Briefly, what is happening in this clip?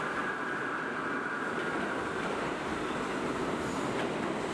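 New York City Subway R68 train pulling into an underground station and braking to a stop: a steady rumble of steel wheels on rail.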